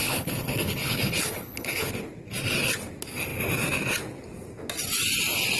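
A flat single-cut chainsaw (raker) file rasping along the edge bevel of a Tramontina Bolo machete, its teeth cutting the steel. About six strokes, each under a second, with short pauses between.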